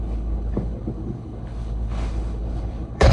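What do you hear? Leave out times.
Kitchen knife cutting through a raw spaghetti squash on a cutting board.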